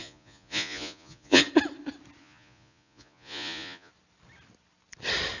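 A man's faint, unsteady sniffing breaths picked up by a pulpit microphone, with a brief choked catch in the voice about a second in, the sound of someone choking up and holding back tears.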